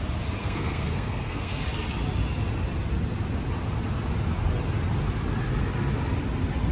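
Road traffic noise: a steady low rumble of passing vehicles that grows slightly louder toward the end.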